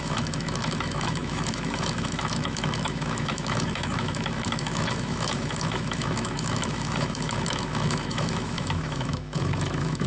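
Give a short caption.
Salvaged unipolar stepper motor running and driving the printer's Z-axis lead screws through a timing belt: a rapid, even mechanical clatter of steps over a low hum.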